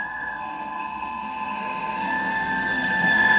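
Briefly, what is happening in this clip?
Steam whistle of a Britannia class 4-6-2 locomotive sounding one long blast, growing louder as the train approaches, with the noise of the oncoming train building underneath.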